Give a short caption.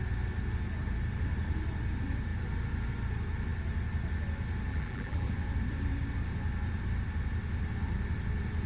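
2019 Blue Bird Vision school bus idling at a stop, a steady low rumble.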